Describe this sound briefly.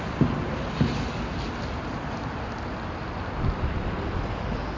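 Getting into a car.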